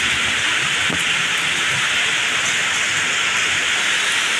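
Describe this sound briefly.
Steady rain falling, an even noise that holds unchanged throughout.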